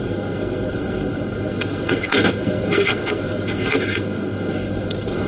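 Small metal clicks of a fine tool working in the mechanism of a disassembled 1950s Rollalite lighter: a quick cluster of about half a dozen clicks starting about one and a half seconds in, the first ones the loudest.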